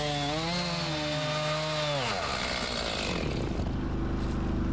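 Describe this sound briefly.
Chainsaw running at high revs, its pitch sagging and recovering again and again as it works through wood.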